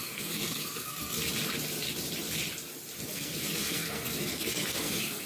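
Water running from a faucet and splashing unevenly as hair is rinsed under it.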